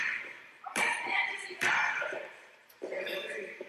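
Basketball bouncing on an indoor court floor: three sharp thuds about a second apart, each ringing out in the echo of a large gym, with faint voices in the background.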